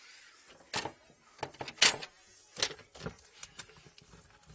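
Handling noise under a sink: a string of irregular clicks, knocks and short scrapes as a drain inspection camera's cable is pulled and plastic fittings are moved, the loudest knock a little over halfway through.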